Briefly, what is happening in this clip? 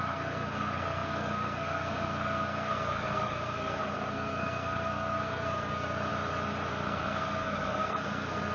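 The 2010 Dodge Ram 5500's 6.7-litre inline-six turbo diesel runs steadily, driving the PTO hydraulic pump for the Terex Hi-Ranger boom as the bucket is raised and swung. A steady high whine sits over the engine's low drone.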